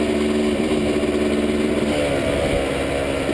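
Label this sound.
dirt bike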